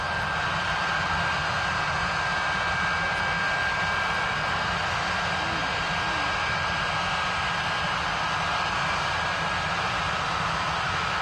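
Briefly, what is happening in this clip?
English Electric (BAC) Lightning F.6's Rolls-Royce Avon turbojet running steadily in a static ground run: a continuous jet roar with high turbine whines that drift slightly in pitch.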